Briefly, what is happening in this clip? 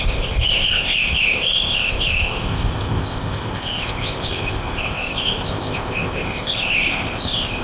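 Small songbirds chirping and singing in bouts of rapid trills, over a faint steady outdoor hiss.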